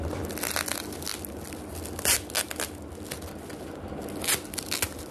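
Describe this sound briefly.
Plastic packaging and bubble wrap crinkling and rustling as they are handled and pulled from a cardboard box, with a few sharp crackles.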